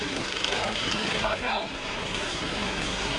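A vehicle engine running steadily close by, most likely the police van's, as a constant rumble with faint voices over it.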